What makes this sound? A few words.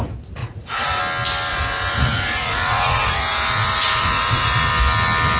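hair clippers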